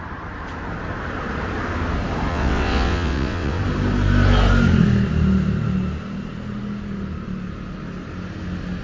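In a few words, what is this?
motor vehicle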